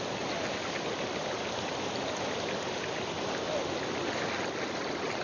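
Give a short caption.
Shallow creek water running steadily over a broad rock slab, an even rushing with no let-up.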